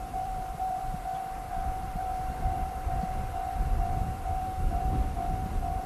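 Japanese railway level-crossing warning bell ringing steadily, a single repeated tone about twice a second, warning of an approaching train. A low rumble sits underneath.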